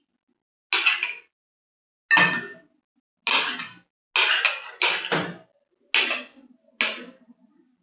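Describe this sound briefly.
Metal spoon clinking against a glass bowl and a glass of water while wet dough is smoothed with it. About a dozen separate, short clinks come at irregular intervals.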